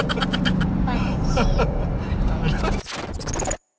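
Car cabin sound on the move: a steady engine and road hum with a voice over it. About three seconds in it is cut short by a brief swooshing transition effect, which drops into a moment of silence.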